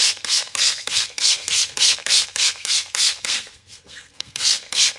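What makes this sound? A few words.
hands rubbing skin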